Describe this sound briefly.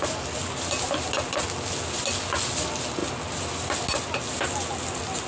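Oil sizzling in a non-stick frying pan as thin vegetable strips are stir-fried with a spatula, which taps and scrapes on the pan.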